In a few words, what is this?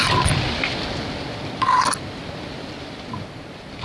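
camera handling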